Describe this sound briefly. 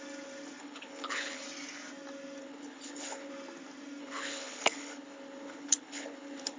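PVC pipe rollers and their wire axles being handled and set across the rim of a plastic bucket: scattered sharp clicks and short rustles of pipe and wire knocking and rubbing on plastic, a few clicks standing out.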